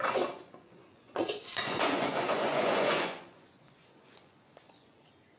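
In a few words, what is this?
pot lid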